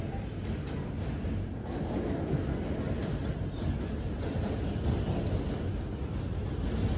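R46 subway train running over a steel bridge, heard from inside the car: a loud, steady rumble of wheels and car body with rail clatter.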